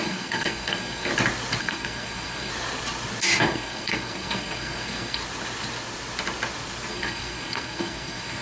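Fingers handling a small circuit board while a replacement capacitor is fitted: scattered light clicks and taps, with one sharp click about three and a half seconds in.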